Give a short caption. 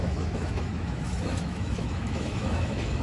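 Freight train of scrap wagons rolling past: a loud, continuous rumble of wheels on the rails.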